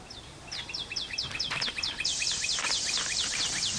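A bird calling: a fast, even run of short downward-sliding chirps, about five a second.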